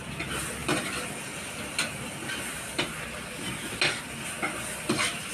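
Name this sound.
spoon stirring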